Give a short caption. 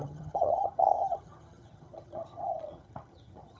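Female spotted dove cooing.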